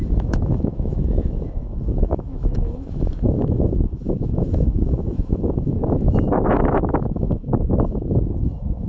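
Turf and soil rustling and thudding as a dug turf plug is pressed back into its hole by hand and trodden down with a boot, with wind buffeting the microphone.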